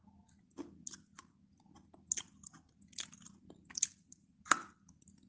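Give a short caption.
A stick of white chalk being bitten and chewed close to the microphone.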